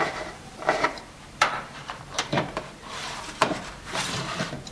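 Filament spool being handled on its spool holder: scattered light clicks and knocks of the spool turning and shifting on the holder.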